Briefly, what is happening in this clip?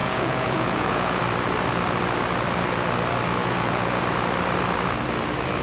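Radio receiver's speaker giving out steady loud static on a skip band, with a low hum and faint whistling heterodyne tones drifting in and out.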